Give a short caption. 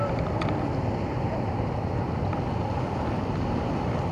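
Outdoor crowd ambience.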